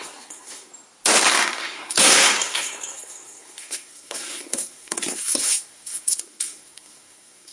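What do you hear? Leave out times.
Rock Island Armory 1911 pistol in .45 ACP firing 200-grain semi-wadcutter target loads in slow fire.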